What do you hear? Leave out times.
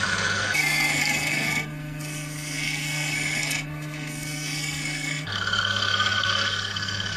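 Record Power DML305 wood lathe running, with a turning tool cutting into a spinning cherry wood blank: a steady motor hum under the hiss of the cut. The sound changes abruptly several times, and the hum jumps in pitch at each change.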